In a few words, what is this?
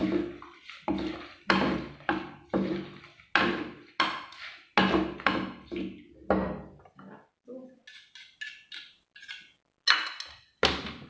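mortar and pestle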